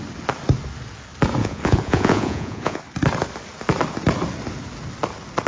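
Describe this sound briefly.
Aerial fireworks shells bursting in a continuous display.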